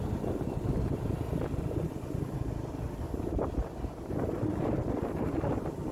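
Wind buffeting the microphone over the steady low rumble of a moving vehicle, with a few stronger gusts in the second half.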